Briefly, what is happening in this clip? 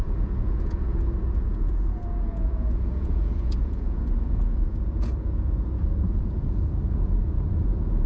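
Car driving steadily on a paved road, heard from inside the cabin: an even low rumble of tyres and engine.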